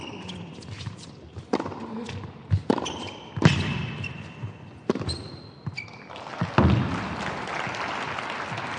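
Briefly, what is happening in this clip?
Tennis rallies on an indoor hard court.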